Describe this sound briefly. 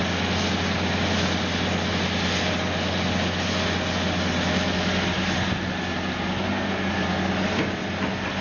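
Diesel engine of a 45-tonne CAT long-reach excavator running steadily as it digs with its bucket, with a higher whine that comes and goes over the engine drone.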